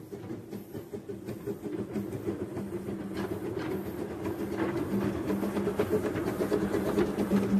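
Narrow-gauge Quarry Hunslet steam locomotive running past at low speed: steady beats of its exhaust and wheels clicking over the rail joints, getting louder as it draws near and goes by.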